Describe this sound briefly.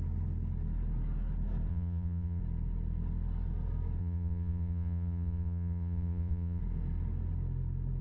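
Race car engine idling, heard from inside the cockpit.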